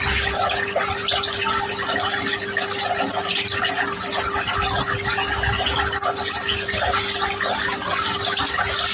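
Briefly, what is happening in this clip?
Water trickling steadily in a small decorative rock fountain, over a steady low hum, with a few brief chirps from European goldfinches.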